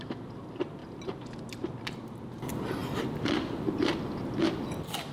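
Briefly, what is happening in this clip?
Crunchy biting and chewing of cold skewered vegetables.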